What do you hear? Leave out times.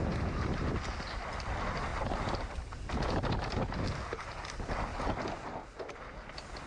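Wind buffeting the microphone over the rumble of a Propain Ekano 165 mountain bike's tyres on a fast dirt-trail descent. Frequent sharp knocks and rattles sound as the bike hits bumps and roots.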